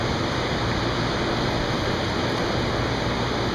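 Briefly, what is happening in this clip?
Steady rushing of surf breaking on the beach and wind, over a low steady hum from an air-conditioner compressor.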